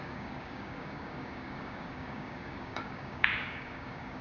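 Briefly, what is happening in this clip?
Pool shot: a faint tap of the cue tip on the cue ball.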